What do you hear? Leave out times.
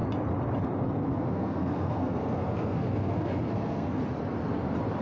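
Steady low noise of a bicycle being ridden along a road, the mix of moving air and tyres on pavement, with a few faint clicks.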